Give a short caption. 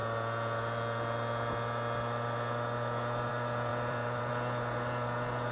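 2003 LRX 50cc scooter's 1E41QMB two-stroke single-cylinder engine running at wide-open throttle under way.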